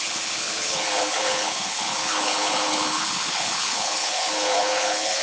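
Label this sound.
jigsaw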